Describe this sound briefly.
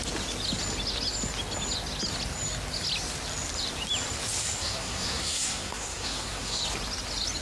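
Small birds chirping and calling, with many short high chirps and a thin high note repeated in short dashes, over a steady low outdoor hum.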